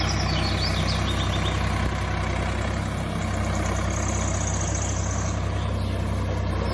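Tractor engine idling steadily with a low, even hum.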